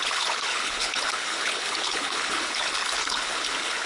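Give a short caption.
Shallow stream running steadily over rocks.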